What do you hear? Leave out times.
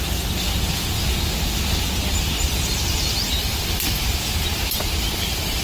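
Steady rushing of a small waterfall and stream, with small birds chirping faintly now and then.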